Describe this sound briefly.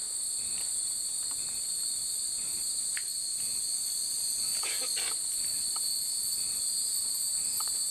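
A dense chorus of cicadas singing in the trees: a loud, steady, shrill buzz that never lets up.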